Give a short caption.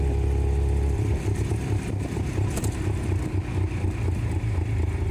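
Small tuk-tuk engine running and pulling away as it drives along a street, heard from the passenger seat.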